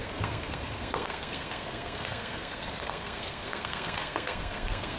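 Steady rain-like patter with a few scattered sharp ticks.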